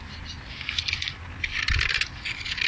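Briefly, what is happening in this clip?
A utility-knife blade scraping the outer layer off a block of chalk, in short scratchy strokes that come in bursts with brief pauses between them.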